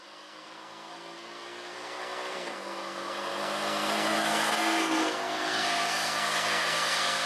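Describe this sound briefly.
Honda Pioneer 500 side-by-side's single-cylinder engine accelerating hard from a standstill.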